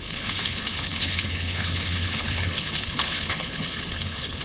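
Pepperoni slices sizzling in oil in a small pan on a butane stove, stirred constantly with a spork that clicks and scrapes against the pan.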